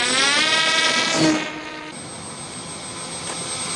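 Scratch-built Short Sherpa RC model plane's motor and propeller whining, the pitch rising over the first second or so. About two seconds in the motor drops away to a quieter hiss, then whines again near the end as the plane passes low overhead.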